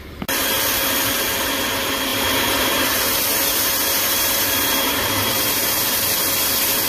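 Vacuum cleaner switched on just under half a second in, then running steadily with a faint whine as its nozzle sucks bird seed out of a car's cabin air filter housing.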